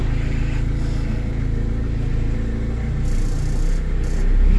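Nanni 50 hp marine diesel idling with a steady, even low hum. It runs smoothly at low revs, freshly serviced and very quiet.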